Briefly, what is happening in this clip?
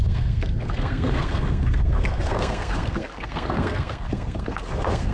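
Double-bladed kayak paddle strokes, the blades dipping and splashing in the water one side after the other. A heavy low rumble of wind on the microphone is the loudest sound throughout.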